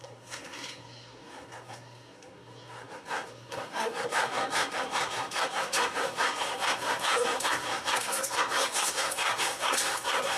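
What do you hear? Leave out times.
Handsaw cutting a wooden batten with quick, even back-and-forth strokes. A few lighter strokes start the cut.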